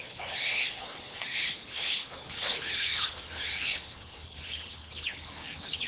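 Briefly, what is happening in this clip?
Parrots calling.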